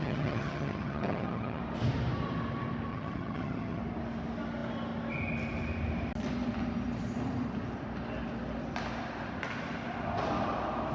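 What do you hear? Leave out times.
Ice hockey play in a rink: a steady wash of noise broken by sharp knocks and thuds from sticks, puck and boards, with spectators' voices and a steady low hum underneath.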